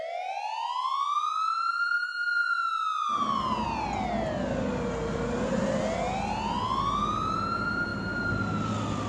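A siren wailing in slow rising and falling sweeps, up, down and up again. About two and a half seconds in, a low rushing noise joins it. It cuts off abruptly at the end.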